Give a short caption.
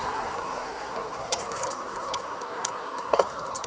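A passing road vehicle.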